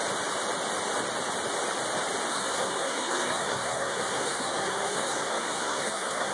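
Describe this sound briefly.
Waterfall pouring down a narrow rock chute: a steady, even rush of falling water.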